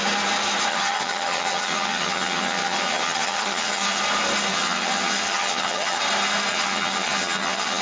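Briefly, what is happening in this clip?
Band saw cutting a metal pole.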